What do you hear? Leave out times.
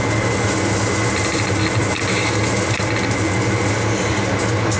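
Boiled fava beans rattling in a stainless steel mesh colander as it is shaken to coat them with salt.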